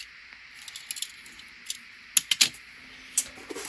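A few faint, sharp clicks and taps, several close together about two and a half seconds in and one more near the end, from a small diecast toy car and its packaging being handled and the car set down on a hard tabletop.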